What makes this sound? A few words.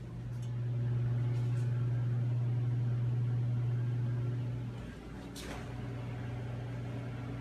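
hum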